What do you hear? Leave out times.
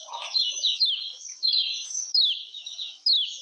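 Female kecial kuning (yellow white-eye) giving rapid, repeated 'ciak ciak' chip calls.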